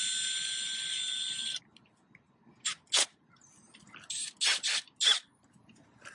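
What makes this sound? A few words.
cordless drill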